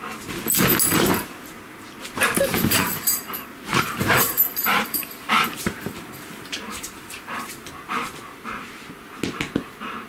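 Golden retriever panting with its mouth open, a steady rhythm of about two to three breaths a second, with a few louder, ragged bursts in the first half and two sharp clicks near the end.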